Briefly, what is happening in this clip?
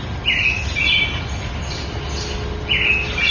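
A creek flowing with a steady low rush.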